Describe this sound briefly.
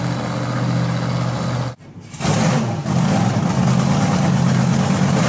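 Monster truck's engine idling steadily, heard first from across a parking lot.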